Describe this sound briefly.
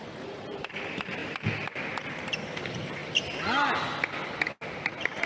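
Table tennis balls clicking sharply off bats and tables, over the murmur of voices in a large hall.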